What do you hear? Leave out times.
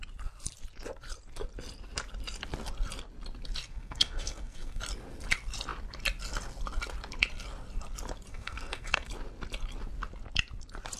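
Close-miked chewing and biting of spicy gluten strips (da la pian, a latiao snack): a dense, irregular run of small mouth clicks.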